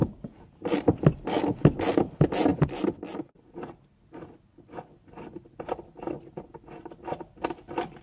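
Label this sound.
ratchet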